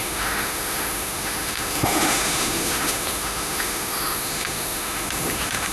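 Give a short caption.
Tetragonula carbonaria stingless bees buzzing faintly around an opened hive. Now and then there are sharp clicks and scrapes as a knife is worked down through the brood and propolis between the two halves of the box.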